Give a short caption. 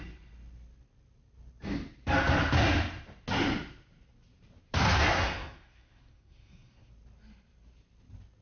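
Punches and knees landing on Thai pads, each with a sharp, forceful exhaled breath from the striker. They come in quick groups of two to four strikes, with short pauses between the combinations.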